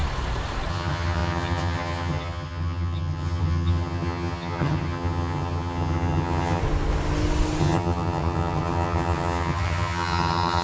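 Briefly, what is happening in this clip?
Ford Mustang convertible's 4.0-litre V6 engine pulling the car along with the top down, wind rushing over the open cabin.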